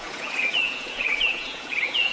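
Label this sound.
bird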